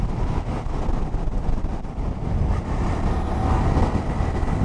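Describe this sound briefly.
Wind rushing over the microphone, with the engine and tyre noise of a Yamaha R15 V3 single-cylinder motorcycle underneath, cruising steadily at highway speed in sixth gear.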